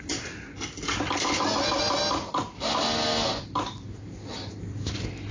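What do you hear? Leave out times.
A click.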